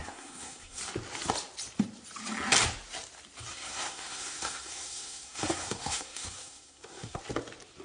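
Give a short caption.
Plastic packaging rustling and crinkling in irregular bursts as the wrap and foam sheet are pulled off an air fryer inside its cardboard box, with light knocks of handling.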